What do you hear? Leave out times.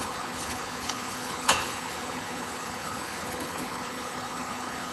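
Four-pillar press machine on a production line running with a steady mechanical hum, broken by three sharp metallic clacks at uneven intervals, the first the loudest.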